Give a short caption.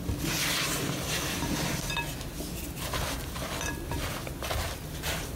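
Silicone spatula stirring crumbly chocolate cookie dough in a glass bowl.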